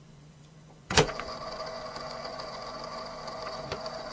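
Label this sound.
cassette player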